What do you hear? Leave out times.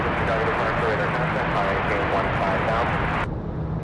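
Air traffic control radio, narrow and muffled like a phone line, with short stretches of faint, unclear speech.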